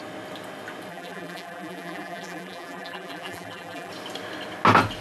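Hot water dripping faintly through a stainless Vietnamese phin coffee filter into the cup, as small scattered ticks. Near the end come two loud sharp knocks about half a second apart.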